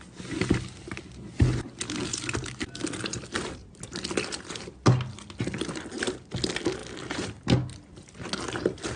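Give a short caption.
Slime being pressed, squeezed and kneaded by hand: a dense, irregular run of wet crackles and pops.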